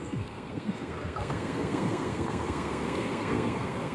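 Sea surf washing onto a beach: a steady rushing wash of waves that swells slightly over the few seconds, with faint distant voices.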